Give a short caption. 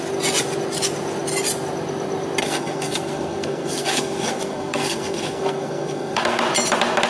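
Two steel spatulas chopping and scraping fruit and cream on a frozen steel rolled-ice-cream pan.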